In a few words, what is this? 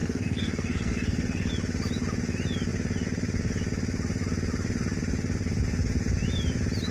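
bird chicks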